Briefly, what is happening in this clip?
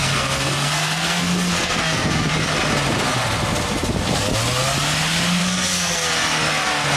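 VIS-23461 pickup's engine revving up and down again and again as the truck is bogged in the mud of a washed-out stream bed, wheels churning mud and water.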